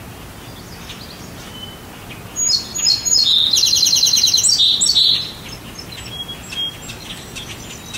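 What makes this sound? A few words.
songbird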